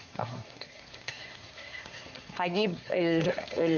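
Spoon stirring a glaze of ketchup, soy sauce and honey in a ceramic plate: faint, steady scraping and swishing, with one sharp click about a second in.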